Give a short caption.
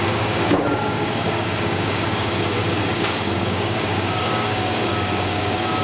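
Diesel engine of a Liebherr LB 36 pile drilling rig running steadily under load.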